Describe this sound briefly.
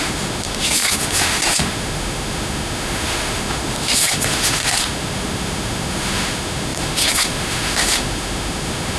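Thick tarot cards handled one at a time as a deck is flicked through.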